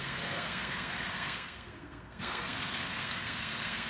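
A tool running in bursts: loud hissing with a low rattle underneath. It stops for under a second about one and a half seconds in, then runs again and cuts out near the end.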